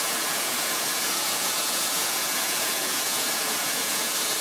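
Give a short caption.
Handheld blow dryer running steadily as it dries a dog's coat, a constant rush of air with a faint motor hum.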